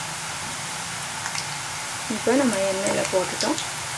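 Karasev (spicy gram-flour sev) strands deep-frying in hot oil: a steady sizzle that starts abruptly just after the start, with a voice talking over it from about halfway through.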